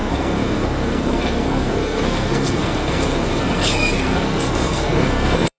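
Electric rack-railway car of the Tramway du Mont Blanc running, heard from inside the car: a steady rumble of wheels and drive with scattered clicks and a brief squeak or two. The sound cuts out for a moment near the end.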